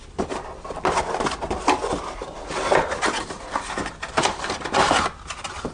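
Irregular light knocks, taps and scuffs of items being handled and lifted out of a product box, with the sharpest knocks about three and five seconds in.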